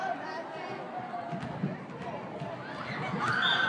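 Crowd of students chattering in a gym, with a few basketball bounces on the court. Near the end the voices rise and get louder, with a short high-pitched shout.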